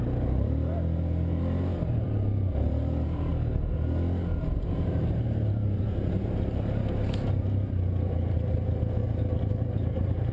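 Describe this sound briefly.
Yamaha Rhino side-by-side's engine running while driving along a rough dirt trail, its pitch rising and falling as it speeds up and eases off, with a couple of sharp knocks from the ride.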